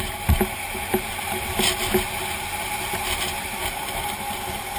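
Fire engine driving slowly, heard from a camera mounted on its outside: a steady engine hum with several knocks and rattles, the loudest about half a second in.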